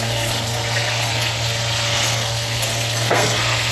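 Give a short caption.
Steak sizzling steadily in a hot frying pan as it is turned over with a fork.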